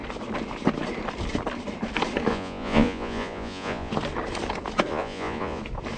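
Mountain bike rattling and knocking over a rough dirt trail at speed: irregular sharp clatters from the frame and drivetrain over a steady rush of tyre and wind noise.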